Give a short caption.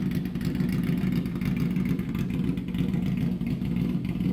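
Yamaha V-Max V4 engine idling steadily through a Voodoo aftermarket slip-on exhaust.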